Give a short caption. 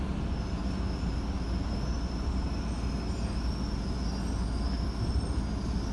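Steady rumble and hum of a Tokyo Metro Marunouchi Line 2000 series subway train.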